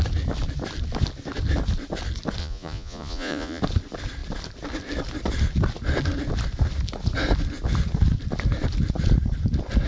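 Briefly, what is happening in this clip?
A runner breathing hard and raggedly while running uphill, with his footfalls on a dirt and gravel road. The breathing grows rougher as the climb goes on.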